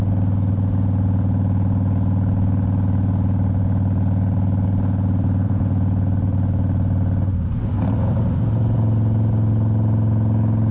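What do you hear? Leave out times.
Harley-Davidson Road King V-twin engine running steadily under way.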